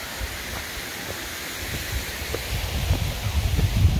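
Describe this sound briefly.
Steady rushing hiss of water pouring over a stone dam spillway as a small waterfall.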